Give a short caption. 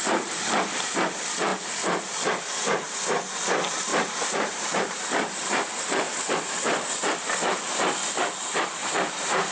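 Steam tank locomotive pulling away and accelerating past with its train.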